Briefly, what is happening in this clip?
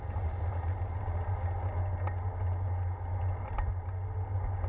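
Steady low wind rumble on a handlebar-mounted GoPro's microphone, with road noise from a bicycle rolling on wet pavement. A few short knocks from bumps are scattered through it.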